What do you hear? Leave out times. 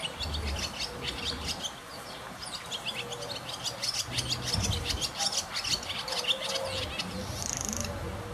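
Barn swallows twittering: two long runs of rapid, high chattering notes.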